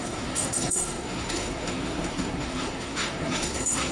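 Close-up eating sounds: lip smacks and chewing, a few short, sharp smacks spread through the moment.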